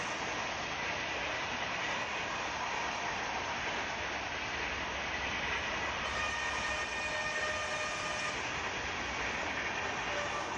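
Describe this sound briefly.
Humsafar Express passenger coaches passing at speed.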